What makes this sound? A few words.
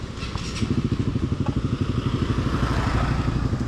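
motorcycle engine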